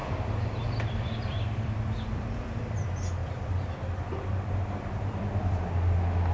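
Low, steady hum of a vehicle engine running, with a few faint short high chirps.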